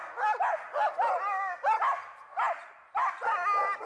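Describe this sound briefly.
Harnessed sled dogs, huskies, yipping, whining and barking in a constant excited chorus of short high calls that bend up and down.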